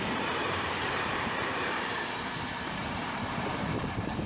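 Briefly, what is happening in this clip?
Freight locomotive horn sounded as a driver's greeting.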